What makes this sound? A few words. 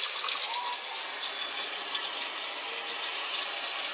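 running water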